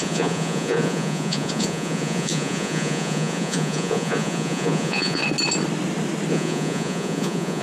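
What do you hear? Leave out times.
Scattered small metallic clicks and clinks of tools and parts being handled while working on a car's rear disc brake.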